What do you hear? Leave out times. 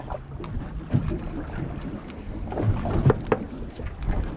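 Wind and water noise on an open fishing boat's deck, with scattered small knocks and clicks as a fish is handled and unhooked.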